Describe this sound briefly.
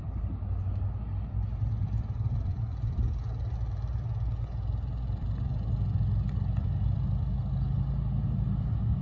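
ATV engine running as the four-wheeler drives across the arena towing a calf roping dummy on a sled.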